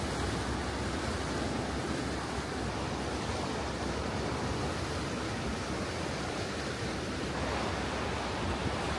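Steady rushing of wind and sea surf, an even noise with no separate events.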